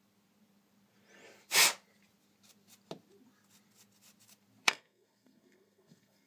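Two sharp puffs of breath blown through a phone housing's clogged microphone hole to clear out grime softened with alcohol: a longer blast about one and a half seconds in, led in by a short rising hiss, and a shorter puff about four and a half seconds in.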